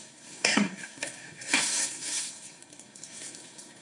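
Large kitchen knife sawing through a hard-frozen log of pistachio booza ice cream on a plate. There is a sharp knock and scrape of the blade a little under a second in, and another scraping stroke near two seconds, then it goes quieter.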